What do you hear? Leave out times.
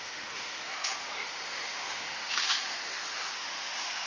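Steady outdoor street noise hissing through a phone microphone.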